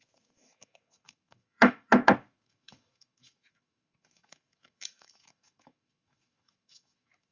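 Trading cards and a rigid plastic top loader being handled on a table: scattered light clicks and rustles, with three quick loud knocks about one and a half seconds in.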